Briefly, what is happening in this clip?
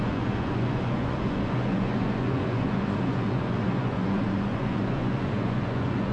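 New York City subway train running: a steady rumble of wheels on track with a low hum underneath.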